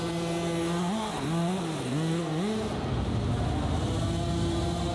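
Small youth 50cc dirt bike engines buzzing as they race, the pitch rising and falling with the throttle through the turns. About three seconds in, the rising and falling gives way to a steadier, rougher drone.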